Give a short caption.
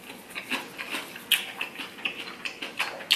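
Close-miked chewing and mouth sounds of someone eating chicken, rice and gyro meat: many small wet clicks and smacks. A metal fork clinks and scrapes in an aluminium foil tray.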